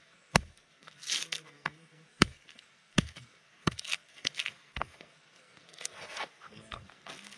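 Machete chopping into the husk of a yellow coconut to open it: repeated sharp whacks at uneven intervals of about half a second to a second, with rustling and tearing of husk fibres between some strikes.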